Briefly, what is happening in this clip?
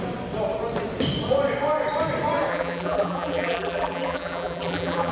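Basketball game in a gym: a ball bouncing on the hardwood court and players' and spectators' voices, echoing in the large hall.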